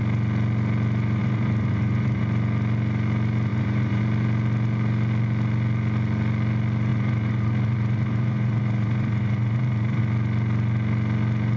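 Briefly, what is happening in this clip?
Single-engine light aircraft's piston engine and propeller droning steadily in flight, heard inside the cockpit, a constant low tone with an overtone above it and no change in pitch.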